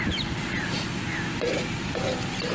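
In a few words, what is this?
stirring wok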